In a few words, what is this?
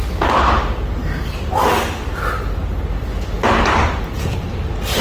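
kettlebell lifting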